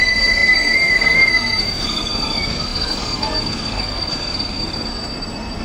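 Passenger coaches rolling slowly away as the train departs, their wheels squealing against the rails in a high steady tone that stops about one and a half seconds in, with fainter, higher squeals lingering a little longer. Under it a rumble of wheels on track fades as the train draws off.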